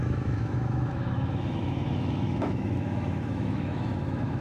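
Mud-bogging pickup truck's engine running hard under load, a steady loud throb as the truck pushes through deep mud and water. One sharp knock a little past halfway.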